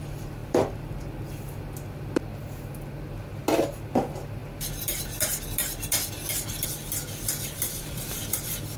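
A metal spoon knocks a few times against a stainless steel pot, then a wire whisk clatters quickly against the pot's sides and bottom for several seconds as it stirs the milk mixture, stopping shortly before the end.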